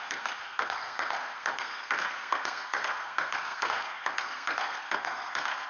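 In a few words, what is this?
ping-pong ball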